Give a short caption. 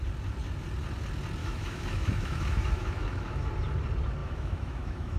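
Street traffic: nearby car engines running and idling, a steady low rumble.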